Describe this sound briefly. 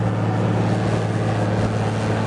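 Case IH 1455 XL tractor's six-cylinder diesel roaring steadily through a stainless-steel exhaust, under heavy load pulling a subsoiler set about 60 cm deep.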